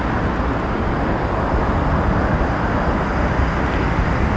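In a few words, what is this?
road traffic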